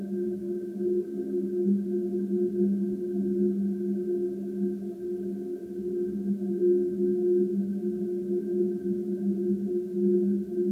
Klondike Park Pipe, Augusta, Missouri, USA - Klondike Park Pipe
Recording of the drone from the Labadie Energy Center power plant captured by contact mics attached to the coupling on the end of a 3 foot in diameter steel pipe abandoned in the woods in Klondike Park.
11 December, ~11:00